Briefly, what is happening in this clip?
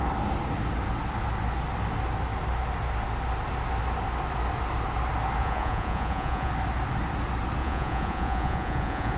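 LA Metro rail car running, heard from inside.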